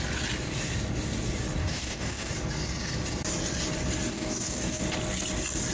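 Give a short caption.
Small hand trowel scraping and smoothing wet cement on a wall in soft, irregular strokes.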